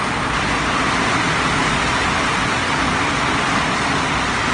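Heavy rain pouring down hard, a steady, even hiss.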